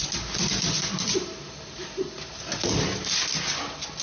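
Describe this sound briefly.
A husky and a cat scuffling at play on a tiled floor.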